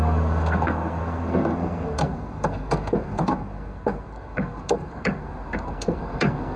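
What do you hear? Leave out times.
Irregular metallic clicks and clinks of a spanner working the nut on a BMW E46's front sway bar end link.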